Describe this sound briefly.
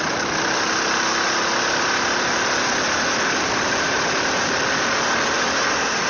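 Go-kart engine running hard on a lap, heard from on board, its note sliding up and down as the kart brakes for corners and accelerates out of them, with brief dips in loudness a few times.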